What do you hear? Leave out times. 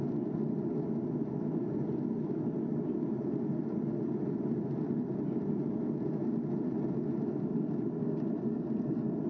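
Steady in-flight cabin noise of an Airbus A300-600R: engine and airflow noise heard as an even low rumble, with faint steady tones above it.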